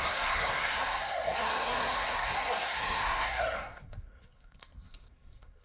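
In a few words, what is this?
chainsaw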